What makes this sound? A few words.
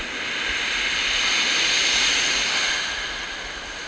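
surf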